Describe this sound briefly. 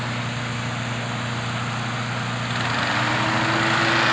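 Hot air balloon inflator fan with its small petrol engine running.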